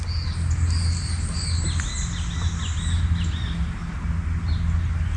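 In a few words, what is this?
bird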